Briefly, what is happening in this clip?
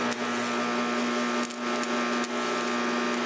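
Stick welding with nickel rod on cast iron: the electric arc is crackling and sizzling steadily over a constant hum, with a few sharp pops.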